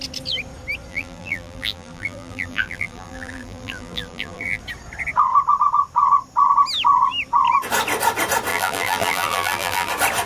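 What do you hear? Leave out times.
Felt-tip marker squeaking in short chirps as it is drawn across a flat PVC board.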